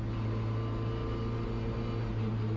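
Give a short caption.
MGB race car's 1.8-litre B-series four-cylinder engine at racing speed, heard on board.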